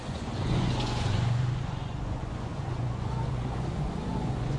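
A motor vehicle engine running close by, growing louder about half a second in and then holding steady, over the steady hiss of heavy rain.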